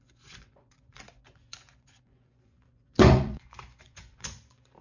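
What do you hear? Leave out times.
Nickel-plated neodymium rod magnets snapping and clacking together, a string of sharp metallic clicks at irregular intervals, over a faint steady low hum.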